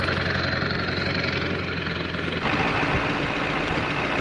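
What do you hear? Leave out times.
Diesel pickup truck carrying a camper, driving along a dirt road: a steady low engine hum under rough road and tyre noise.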